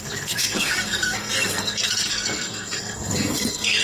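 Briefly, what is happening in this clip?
Budgerigars chattering.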